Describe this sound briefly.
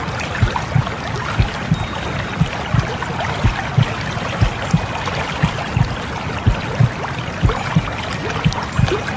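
Water flowing and gurgling.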